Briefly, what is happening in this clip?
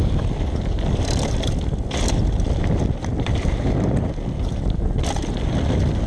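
Wind buffeting the microphone of a camera on a mountain bike riding fast down a gravel trail. Under it, the tyres run on gravel, and the bike rattles and clacks over bumps and jumps many times.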